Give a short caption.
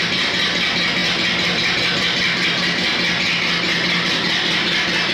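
Shelby GT500's V8 engine idling steadily at a constant level, with no revving.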